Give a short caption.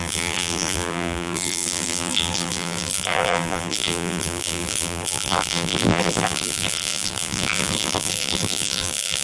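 Mustard seeds popping and spluttering in hot oil in a stainless steel pot: sharp crackles and ticks of seeds against the metal with bursts of sizzle.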